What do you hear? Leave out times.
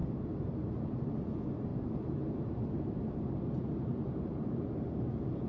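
Steady cabin noise of a Boeing 767-400ER in cruise: an even, low rush of airflow and jet engines, unchanging throughout.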